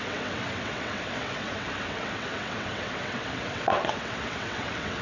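Steady hiss of rain, with one sharp click and a short ring about four seconds in, then a fainter second click, as pliers work a small piece of thin steel plate.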